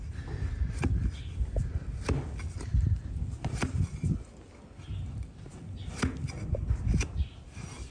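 Donkey's hoof being pared with a wide, flat steel trimming blade. The hoof horn gives sharp chopping cuts at irregular intervals, with a short lull about halfway through.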